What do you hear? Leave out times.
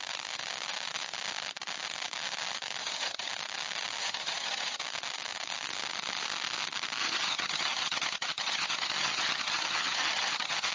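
An "Amazing" fan-shaped consumer fireworks cake firing low fountains of sparks: a continuous hiss thick with crackling.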